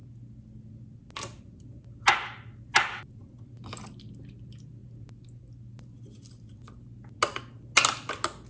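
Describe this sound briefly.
Knife scraping and knocking on a cutting board as an avocado is cut and its flesh scraped.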